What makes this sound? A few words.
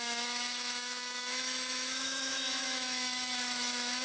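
RC plane motor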